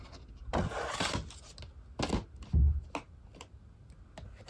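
A plastic VHS cassette and its case being handled: a rustling slide about a second in, a few sharp clicks and a soft thump near the middle, then lighter clicks.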